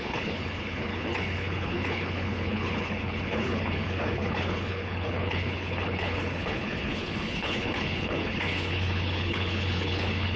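DOST-MIRDC Hybrid Electric Train rolling slowly past, its wheels clicking and knocking irregularly over the rail joints, with a steady low hum.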